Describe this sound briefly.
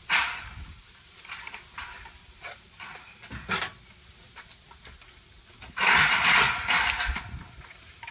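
Bicycle being wheeled out and handled: scattered knocks, rattles and ticks.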